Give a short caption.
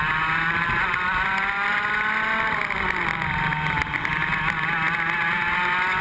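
Iame X30 125 cc two-stroke kart engine heard onboard at racing speed, its revs climbing along the straights and dropping sharply under braking for the corners several times.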